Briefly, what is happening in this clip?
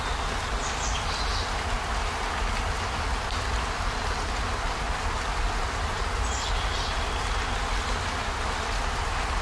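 Steady rain hiss.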